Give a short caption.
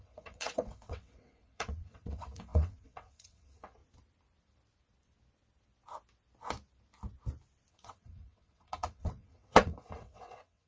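Handling noises from reassembling a chainsaw on a steel workbench: irregular clicks, taps and knocks of metal and plastic parts, with quiet gaps between them.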